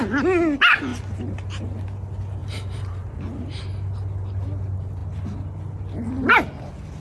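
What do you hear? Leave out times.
Havanese puppies barking and yipping in play.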